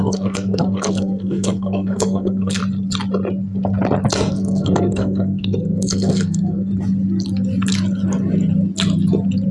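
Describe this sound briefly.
Close-miked chewing and mouth sounds of eating rice, dal and fish curry: wet smacks and clicks with the odd louder crunch, over a steady low hum.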